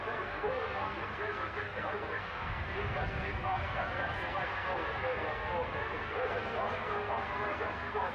British Motorcycle Grand Prix 2004 ... 125 race ... part one ... one point stereo mic to minidisk ...
Derby, UK, 25 July 2004